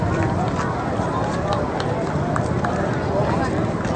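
A crowd talking, many voices overlapping at a steady level, with scattered sharp clicks.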